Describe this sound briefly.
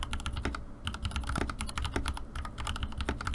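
Fast, continuous typing on a 60% custom mechanical keyboard with lubed Gateron Yellow linear switches and PBT keycaps, on an aluminium plate in a clear plastic case: a rapid, uneven stream of key clacks.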